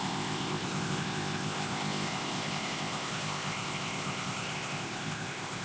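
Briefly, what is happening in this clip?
Classic Mini's A-series four-cylinder engine idling steadily with the bonnet open.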